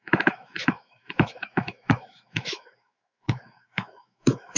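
Stylus tapping and scratching on a tablet screen while handwriting: about a dozen short taps and scrapes at irregular intervals.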